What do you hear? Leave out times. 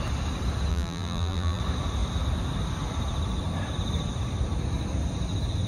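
Singing insects chirring steadily in a high, finely pulsing trill over a low rumble.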